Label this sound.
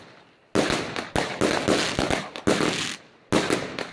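fireworks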